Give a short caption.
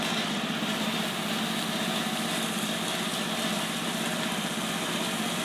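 Engine of a truck-mounted hydroseeder running steadily at constant speed while slurry is sprayed onto the slope.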